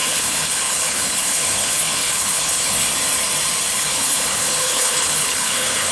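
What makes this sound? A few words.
electric winch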